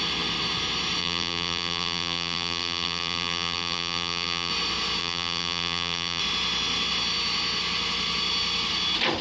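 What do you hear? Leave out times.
A vehicle engine running with a steady hum.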